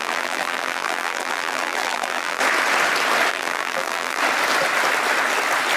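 Large audience applauding, steady clapping from many hands.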